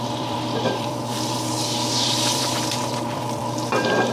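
Butter and a little oil sizzling in a frying pan on a gas burner, a soft hiss that swells around the middle, over a steady low hum.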